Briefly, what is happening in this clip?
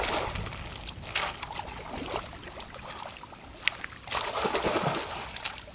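Water splashing and dribbling in irregular bursts as a person moves about in shallow, muddy water.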